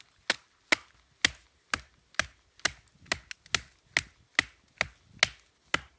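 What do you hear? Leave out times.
Firewood being chopped.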